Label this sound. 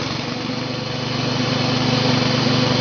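chaff cutter engine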